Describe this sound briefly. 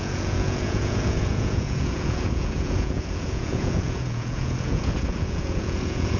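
Honda Wave 100 motorcycle riding through traffic: its small single-cylinder engine running steadily under heavy wind noise on the handlebar camera's microphone.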